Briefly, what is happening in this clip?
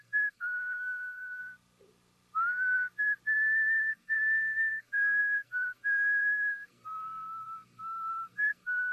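A woman whistling a slow tune, one clear note at a time with short breaks between phrases, over a faint steady low hum.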